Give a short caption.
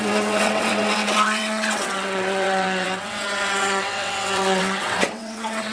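Immersion blender motor running in a pot of fruit and syrup, puréeing peach slices and grapes.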